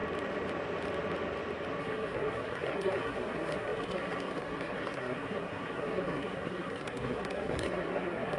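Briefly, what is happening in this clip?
Car driving at a steady speed: engine and tyre noise heard from inside the cabin, even throughout.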